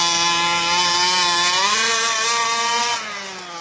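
Remote-controlled toy Ferrari racing along, giving a loud, realistic car-engine note. The pitch climbs, holds steady for about three seconds, then drops away as it slows.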